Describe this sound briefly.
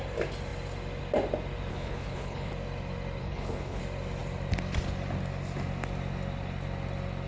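Steady electrical hum of running aquarium equipment.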